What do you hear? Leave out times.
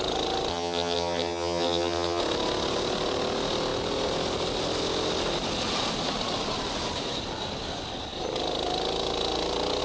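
Go-kart's small petrol engine heard from on board, revving up on the straights and dropping back into the corners several times over, with road and wind noise underneath.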